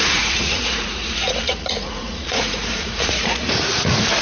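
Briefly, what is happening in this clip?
Metallic clicks and knocks as a metal-faced RCD socket is handled and pressed onto its wall box.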